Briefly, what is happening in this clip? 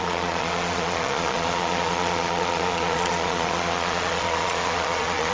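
Steady engine and road drone heard from inside a vehicle's cabin while it cruises on a motorway, with a constant high whine over a low hum.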